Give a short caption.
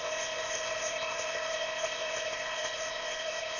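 Desktop FDM 3D printer printing a plastic part: its stepper motors run with a steady whine of several held tones as the print head moves over the build plate.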